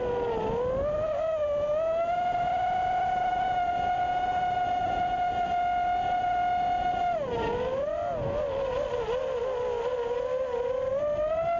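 FPV racing quadcopter's electric motors and propellers whining steadily at high throttle. The pitch dips briefly about half a second in and again about seven and a half seconds in as the throttle is eased, then climbs back.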